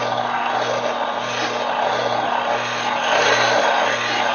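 Tungsten carbide fly cutter being given its final honing on the Japanese waterstone wheel of a Tormek wet grinder: a steady scraping hiss of carbide on stone over the machine's motor hum, which swells and fades about once every 0.7 seconds.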